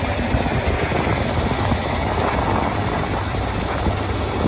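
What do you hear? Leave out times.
Farm tractor engine running steadily as it tows a hay wagon along a field track.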